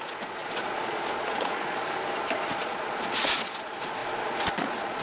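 Corrugated cardboard box flaps and a plastic-wrapped insert being handled: soft rustling and scraping, with a couple of light knocks and a brief louder scrape about three seconds in.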